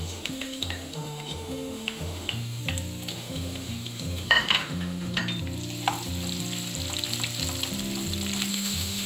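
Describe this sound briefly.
Sliced onions frying in hot oil in a non-stick pan, a steady sizzle, stirred with a wooden spoon.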